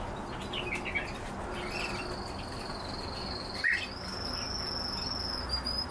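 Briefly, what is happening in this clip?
Small caged songbirds chirping, with scattered short calls, some of them loud and close.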